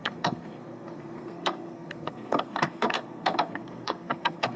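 Typing on a computer keyboard: faint, separate keystrokes, a pause of about a second near the start, then a quicker, irregular run of keys.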